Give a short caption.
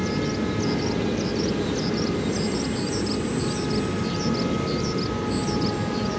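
RC model airplane's motor and propeller whining steadily with several overtones, the pitch drifting slowly, over a low steady rumble of background noise.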